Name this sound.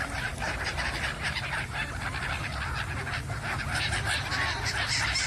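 gull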